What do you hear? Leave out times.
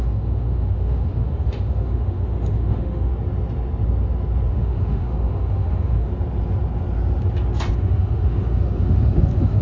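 Cabin noise of a Meitetsu limited-express train car running.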